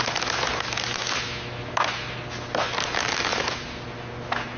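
A quick, irregular run of sharp clicks and knocks over a low steady hum. The loudest single knocks come a little past one and a half and two and a half seconds in, and a few more scattered clicks follow.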